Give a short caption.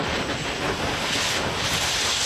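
Oxy-fuel cutting torch hissing steadily as it cuts through the steel edge of a loader bucket.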